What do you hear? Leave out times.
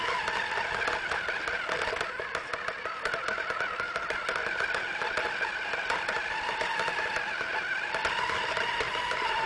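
Radio-controlled car's motor running hard close up, its high pitch rising and falling, with many clicks and rattles from the chassis over the ground.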